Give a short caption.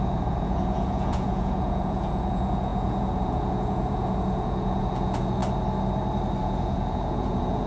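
Interior of a 2016 Nova Bus LFS city bus running.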